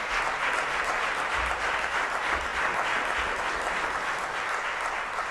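Theatre audience applauding, dying away near the end.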